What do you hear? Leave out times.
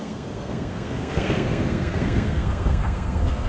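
Ocean surf breaking and washing up a sandy beach, with wind buffeting the microphone.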